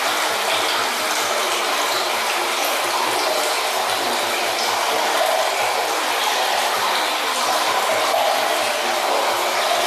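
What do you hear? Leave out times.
Hot spring water pouring steadily from a granite spout into a stone bath, a continuous splashing hiss.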